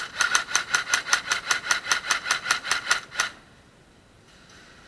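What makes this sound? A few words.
airsoft gun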